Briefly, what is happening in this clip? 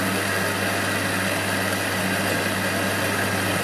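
Eudora Supernova 1002 front-loading washing machine washing a sudsy load: the drum motor runs with a steady low hum while the wet laundry tumbles.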